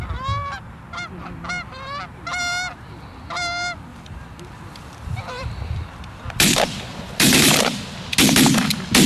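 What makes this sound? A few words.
goose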